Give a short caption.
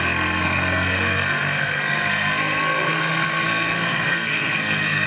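Stock car racing engine heard from inside the cockpit at full race pace.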